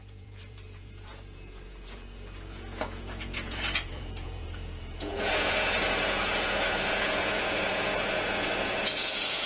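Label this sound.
wood lathe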